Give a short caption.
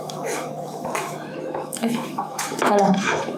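Close-up eating sounds: chewing with small clicks and taps of utensils and bones against plates.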